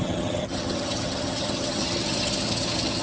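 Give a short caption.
Steaks sizzling as they fry in hot oil in a pan, over a steady low hum.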